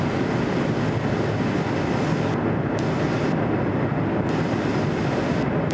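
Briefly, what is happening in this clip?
Steady engine and airflow noise inside an aircraft cabin in flight, an even low drone with no change in level.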